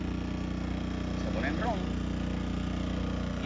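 A-iPower SC2000i inverter generator's small four-stroke engine running steadily with a low, even hum, just after a start, its choke dial turned to run.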